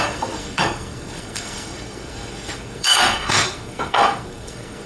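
Kitchen cookware clatter: a spatula, frying pan and plate knocking and clinking as an omelet is moved onto the plate. There are several sharp knocks with a little metallic ring, the loudest cluster about three seconds in.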